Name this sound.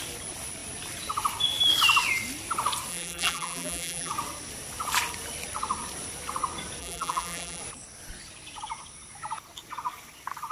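animal call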